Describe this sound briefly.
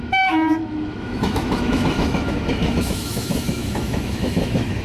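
WAP-4 electric locomotive approaching with its horn sounding.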